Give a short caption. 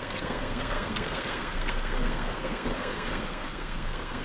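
Steady rushing outdoor noise, even and unbroken, with a few faint clicks.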